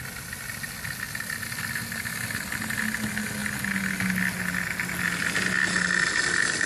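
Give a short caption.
Model railway locomotive and goods wagons running along the track, with the rattle of wheels clicking over rail joints and points.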